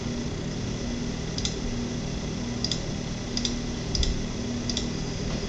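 Computer mouse clicking about seven times, single sharp clicks and a couple of quick pairs, over a faint steady low hum.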